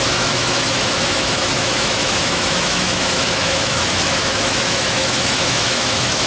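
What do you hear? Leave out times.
Heavy rain falling steadily on wet pavement, an even hiss.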